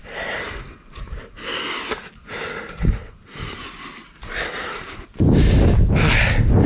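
A person breathing hard, quick puffs in and out about once a second, while climbing a steel ladder. About five seconds in, a sudden loud low rumble on the microphone comes in under the breaths.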